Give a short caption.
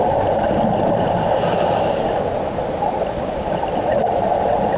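Scuba diver breathing through a regulator underwater.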